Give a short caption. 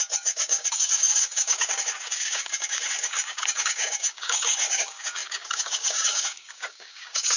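A coil brush scrubbing across the fins of an air handler's evaporator coil in quick, repeated rasping strokes.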